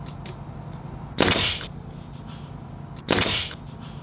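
Pneumatic framing nailer firing twice, about two seconds apart, driving nails through a wooden top plate into the wall studs: each shot is a sharp bang with a short burst of air.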